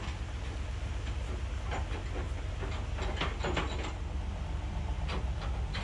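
Rollback tow truck's engine idling steadily, with scattered light knocks and taps over it.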